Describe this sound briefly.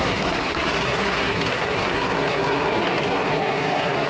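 Single-stage snowblower engine running steadily while it clears a driveway, its drone swelling and easing a few times as it works through the snow.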